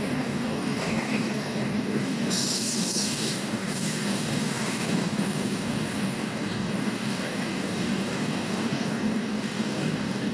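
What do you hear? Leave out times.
A BNSF double-stack container freight train rolling past steadily, its wheels running on the rails.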